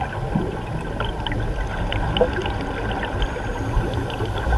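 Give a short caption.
Scuba breathing heard underwater.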